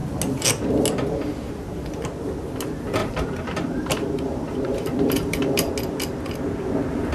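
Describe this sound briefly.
Irregular light metallic clicks and taps of a wrench working the cable clamp on a car battery terminal, tightening the reconnected battery cable.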